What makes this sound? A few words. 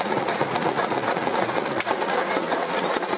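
festival crowd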